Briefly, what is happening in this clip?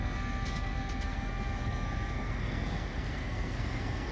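MÁV class M62 diesel locomotive's two-stroke V12 engine idling.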